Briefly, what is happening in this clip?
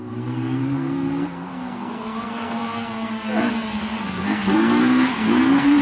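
Honda Civic Type R's high-revving 1.6-litre VTEC four-cylinder engine driven hard, its pitch rising and falling again and again as the driver accelerates, lifts and brakes through tight corners, with tyre squeal.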